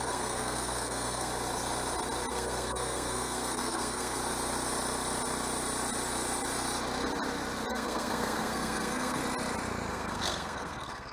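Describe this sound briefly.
Woodland Mills HM122 portable bandsaw mill running under load, its gasoline engine driving the band blade through a log.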